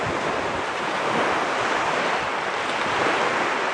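Steady rushing noise with no distinct events, of the kind made by surf, fast water or wind.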